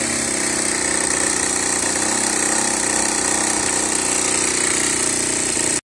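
Aprilia SR50 Ditech scooter's 50 cc two-stroke direct-injection Morini engine idling steadily. The sound cuts off abruptly a little after five and a half seconds in.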